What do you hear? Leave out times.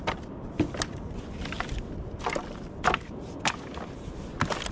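Pieces of driftwood knocking and clattering against one another as they are stacked into a bonfire pile: a dozen or so sharp wooden knocks at uneven intervals over a low steady background.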